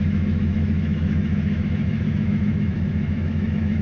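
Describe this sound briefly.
Diesel locomotives of a CSX double-stack freight train passing close, their engines running with a steady low drone and fast throb.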